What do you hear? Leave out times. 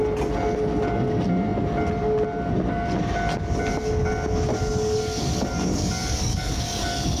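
E657 series train cars rolling slowly past on the rails, their wheels clicking over rail joints. A steady high-pitched tone runs throughout, and a lower tone comes and goes.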